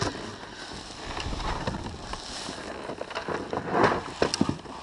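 Handling sounds on a plastic kayak: scattered knocks, clicks and rustling as a landing net holding a snook is lifted aboard and gear is moved about, with a cluster of knocks near the end. Wind rumbles on the microphone about a second in.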